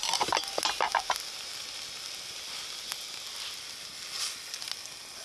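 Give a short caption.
Steady sizzling hiss of food cooking over a campfire.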